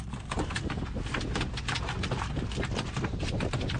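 A freshly caught halibut flopping on a boat deck: quick, irregular slaps of its body and tail against the deck, several a second, over a steady low rumble.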